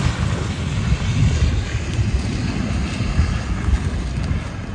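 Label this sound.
car tyres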